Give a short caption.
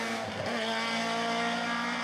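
Hillclimb race cars' engines running at high revs, one car after another, the engine note climbing and dropping sharply with gear changes. The note changes abruptly several times as a different car takes over.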